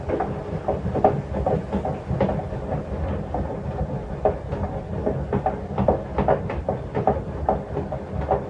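Bosch Serie 4 front-loading washing machine mid-wash, its drum tumbling wet laundry: a low, steady motor and drum rumble with irregular soft splashes and knocks as the clothes and water drop inside the drum. The machine runs very quietly.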